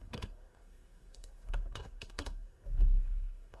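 Typing on a computer keyboard: irregular keystrokes, with a heavier thud among them about three seconds in.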